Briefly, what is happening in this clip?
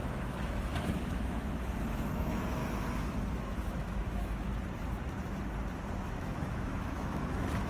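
City street traffic: cars and heavier vehicles such as trucks passing steadily.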